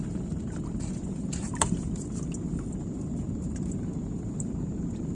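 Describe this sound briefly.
Steady low rumble aboard a small fishing boat.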